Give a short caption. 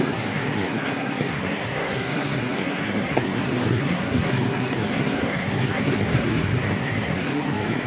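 Steady rain falling on a wet asphalt street and splashing into puddles.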